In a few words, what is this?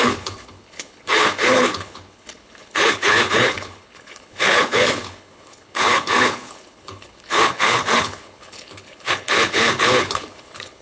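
immersion blender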